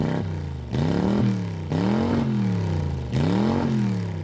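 Motorcycle engine revved in four throttle blips, each rising in pitch and falling back, the last one dying away near the end.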